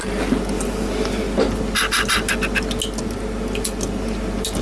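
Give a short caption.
A hand squeezing and kneading swollen nappy hydrocrystal gel, thickened into slime, in a glass bowl of water. It gives scattered small wet clicks and squelches.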